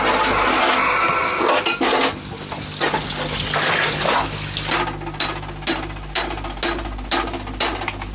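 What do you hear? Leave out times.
Metal bar scraping and rattling against rock.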